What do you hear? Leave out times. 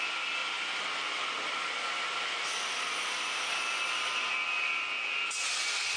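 Both 3-horsepower motors of a Pistorius 12-inch dual miter saw switched on and running free with their chip blowers, no cut being made. The sound starts suddenly and holds as a steady high whine.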